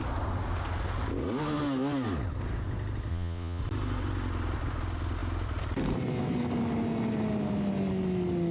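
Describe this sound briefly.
Motorcycle riding at speed under heavy wind noise.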